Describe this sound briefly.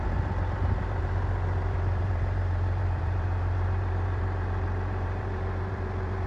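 Case IH 9370 four-wheel-drive tractor's Cummins N14 six-cylinder diesel idling steadily, a deep even hum with no revving.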